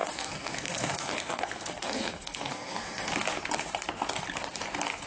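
Takis Waves chip bag crinkling and crackling with many small irregular crackles as a hand rummages inside it and handles it.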